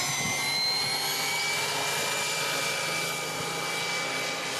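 Radio-controlled model helicopter in flight, its motor and rotors giving a steady high-pitched whine of several tones. The pitch rises a little in the first couple of seconds, then holds.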